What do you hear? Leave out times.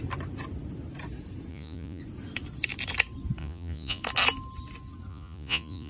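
Scattered clicks and knocks of metal parts being handled on a two-stroke brush cutter engine under assembly.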